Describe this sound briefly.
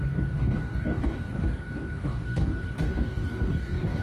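Hakone Tozan Railway electric train running past close by, its wheels rumbling and clacking over the points and rail joints.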